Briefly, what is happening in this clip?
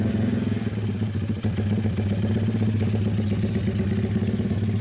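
Honda Tiger drag bike's single-cylinder four-stroke engine, bored up to 300cc, idling with a few light throttle blips.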